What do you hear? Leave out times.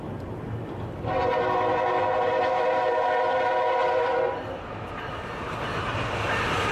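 Air horn of an approaching CN freight train's lead locomotive, a GE ES44DC, sounding a chord.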